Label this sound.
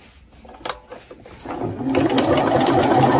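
sewing machine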